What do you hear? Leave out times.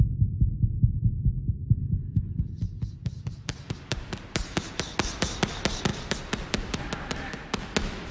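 A deep, muffled, regular pulse like a heartbeat, with a low hum.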